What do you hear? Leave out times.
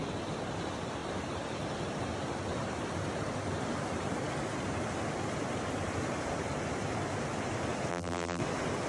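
Mountain stream rushing over rocks in small cascades: a steady rush of running water.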